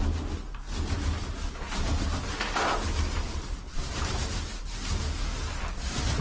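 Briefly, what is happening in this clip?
Paint roller on an extension pole rolling PVA primer onto textured drywall walls: a steady rubbing swish that swells and fades with each up-and-down stroke.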